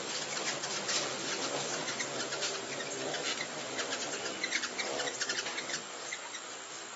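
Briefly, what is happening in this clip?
Ruby-throated hummingbirds chittering.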